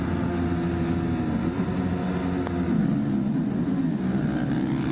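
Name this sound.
motorcycle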